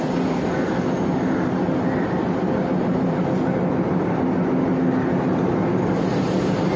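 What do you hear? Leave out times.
Sri Lanka Railways Class M4 diesel locomotive's engine running with a steady droning hum as the locomotive moves slowly past, growing gradually louder as it draws near. Faint brief wheel squeaks are heard now and then.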